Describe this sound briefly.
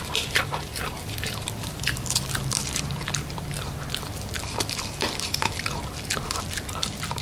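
A Pomsky puppy chewing a piece of pork: irregular crunching and biting clicks, close up.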